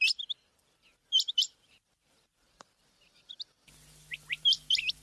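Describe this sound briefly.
Rain quail calling: short, sharp, high-pitched notes given in pairs and small clusters at irregular intervals.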